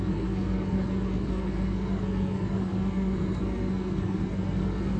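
Steady hum of running lab machinery, with a constant low tone over a low rumble.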